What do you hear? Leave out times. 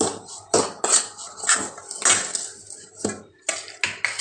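Steel spoon scraping and clinking against a stainless-steel bowl as dry flour is stirred together, in irregular strokes.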